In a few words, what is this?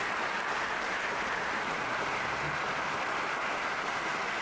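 applause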